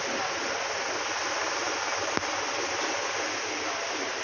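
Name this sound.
background noise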